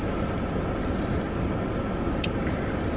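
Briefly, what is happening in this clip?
Steady low rumble of background noise inside a car's cabin, with a few faint clicks.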